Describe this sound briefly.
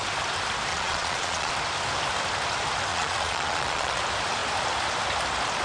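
Backyard pond water trickling and splashing steadily.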